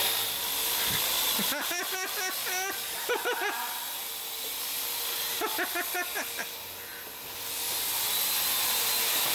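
Parrot AR Drone quadcopter in flight, its four motors and propellers giving a steady whirring hiss with a high whine. It dips in loudness briefly around seven seconds in.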